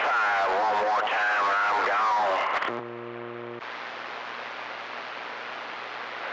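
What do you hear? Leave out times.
CB radio receiver hissing with static and a low hum between transmissions.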